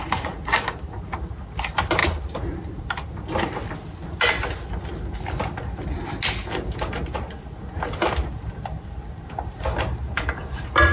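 Hand ratchet tightening the bolts of a metal adapter plate: faint, scattered clicks, with sharper clicks about four and a half seconds in, around six and a half seconds, and again near the end.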